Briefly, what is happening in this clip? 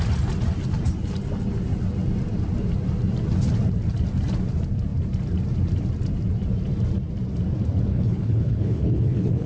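Cabin noise of a Boeing 777-300ER on its landing roll: a loud, steady low rumble of the engines and the wheels on the runway.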